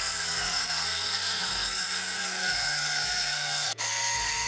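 Electric mixer grinder running at full speed, its stainless-steel jar grinding a wet masala paste with a little water added. It stops for a split second about three and a half seconds in, then starts again.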